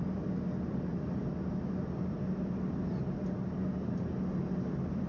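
Steady in-flight cabin noise of an Embraer ERJ-145 in cruise: the drone of its rear-mounted Rolls-Royce AE 3007 turbofans and rushing airflow, with a steady low hum, unchanging throughout.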